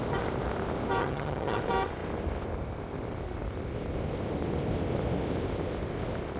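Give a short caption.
Road and tyre noise of a car driving, swelling and easing, with short car-horn honks in quick clusters.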